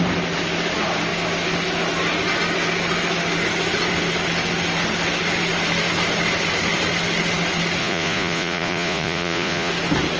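Double-side bottle labelling machine running with a steady motor and conveyor hum. Short knocks of plastic jugs being set down on the conveyor come just at the start and again about ten seconds in.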